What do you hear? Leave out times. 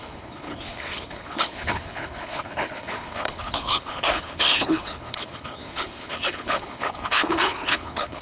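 A young puppy panting hard while playing with a rope toy, with scattered clicks and rustles throughout.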